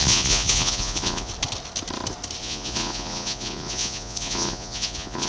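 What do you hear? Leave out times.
Young Azteca (Andalusian × Quarter Horse) foal trotting around a sand arena: soft, irregular hoofbeats thudding on the sand.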